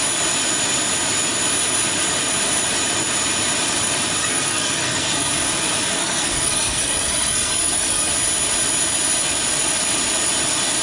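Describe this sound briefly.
Airbus A400M Atlas turboprop engines running, a steady drone heard first from inside the flight deck.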